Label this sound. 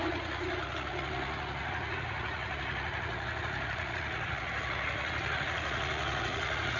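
tractor engine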